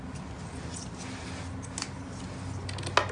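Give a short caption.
Plastic clicks and taps from the main roller brush and its brush guard being fitted back into the underside of a robot vacuum cleaner.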